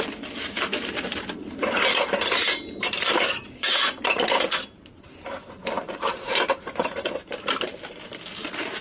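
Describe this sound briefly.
Old frying pans clattering and clanking against each other and the scrap metal around them as they are picked up and stacked.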